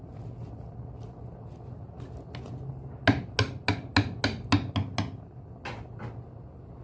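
A cooking utensil knocking against the stew pot while the hare and vegetables are turned: a quick run of about eight sharp knocks, about four a second, then one more.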